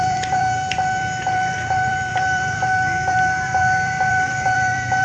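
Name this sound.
crossing bell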